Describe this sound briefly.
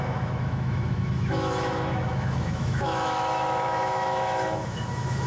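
GE ES44C4 diesel locomotive's air horn sounding a chord in four blasts for the grade crossing, long, short, long, short, given as a horn salute. The diesel engines' low rumble runs steadily underneath.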